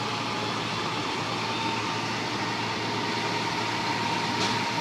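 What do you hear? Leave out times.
Fire truck running at a fire scene: a steady engine drone with a faint high whine that wavers slightly in pitch.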